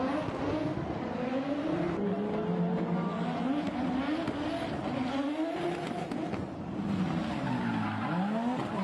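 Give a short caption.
Audi Sport Quattro S1 rally car's turbocharged five-cylinder engine revving hard over and over. Its pitch climbs steeply and drops sharply at each lift-off or gear change, with tyre squeal as the car slides through a tight turn.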